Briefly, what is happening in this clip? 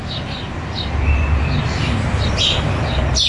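Small songbirds singing in the early morning.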